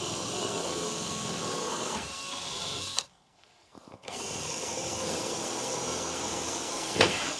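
Handheld power drill running in two runs: one of about three seconds, a brief pause with a short blip, then a second run of about four seconds, with a sharp knock near the end.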